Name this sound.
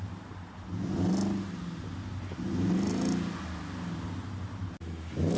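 truck exhaust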